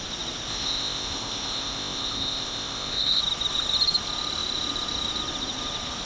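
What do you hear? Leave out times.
Singing insects: a steady high-pitched trill.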